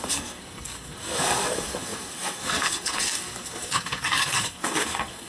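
Rustling, then a quick run of sharp clicks and clatters about three and a half to four and a half seconds in, as small hard objects are handled and picked through on a desk.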